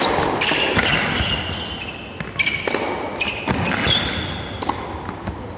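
Tennis rally on an indoor hard court: several sharp racket strikes on the ball, with sneakers squeaking on the court in high drawn-out squeals between them.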